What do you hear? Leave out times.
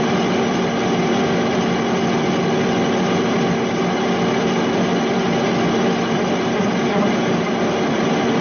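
Milling machine running steadily, its milling cutter cutting away the cast bearing support inside a gearbox housing, with a constant whine and cutting noise that does not let up.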